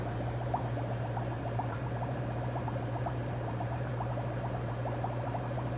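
Aquarium air pump humming steadily while air bubbles into a tub of water, a fast, irregular patter of small pops.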